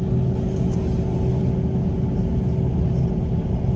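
Steady low rumble of a moving vehicle heard from inside its cabin, with a faint steady hum. It starts just after a brief cut-out at the very beginning.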